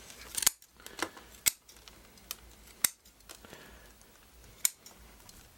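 Bonsai scissors snipping through the fine roots of a trident maple root-over-rock planting: a handful of sharp snips at irregular intervals, a second or two apart.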